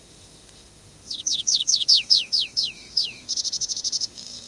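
Tree pipit singing: about a second in, a run of loud, falling whistled notes, then a fast, even trill, then a buzzier trill that runs on.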